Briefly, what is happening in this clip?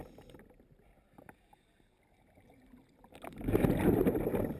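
Scuba diver breathing through a regulator underwater.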